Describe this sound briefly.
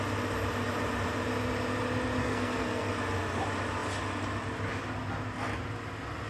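Komatsu hydraulic excavator's diesel engine running under load while it digs, swings and dumps soil, a steady low hum with higher tones that come and go as the boom and bucket move. A couple of brief knocks.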